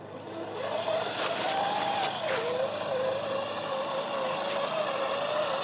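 Electric drive motor and gearbox of a remote-control converted toy dump truck whining as it drives. The pitch rises a little just before two seconds in, then drops back and holds steady, with a few faint clicks early on.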